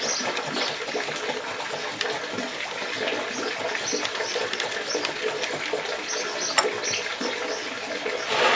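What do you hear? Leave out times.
Steady running water from a garden pond's stream, with faint scratchy ticks of a wooden chopstick working grainy bonsai substrate into a clay pot.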